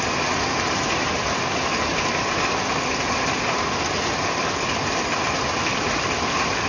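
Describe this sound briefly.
Steady rain falling on a corrugated metal roof, a dense, even patter.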